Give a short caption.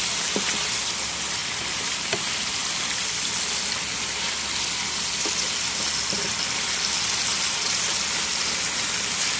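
Chicken pieces sizzling as they fry in hot oil in a pan: a steady hiss with scattered small pops.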